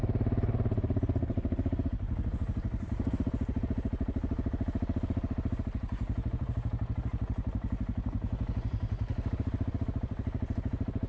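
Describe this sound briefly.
Enduro motorcycle engine running close by as the bike is ridden along a rocky forest trail.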